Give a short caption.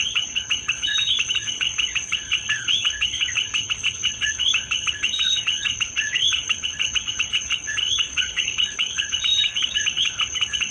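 Chorus of coquí frogs: many short chirping calls overlapping in a dense, continuous pulsing, with a steady high tone above it.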